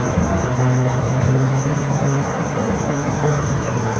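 Crickets chirping outdoors at night, a high trill of rapid, even pulses, over a steady low hum.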